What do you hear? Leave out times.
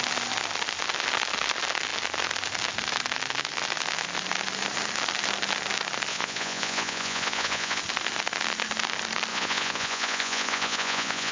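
Freezing rain falling close to the microphone on an umbrella, a steady dense hiss. Under it, an Acura MDX's V6 engine revs up and falls back again and again as the SUV spins donuts on snow.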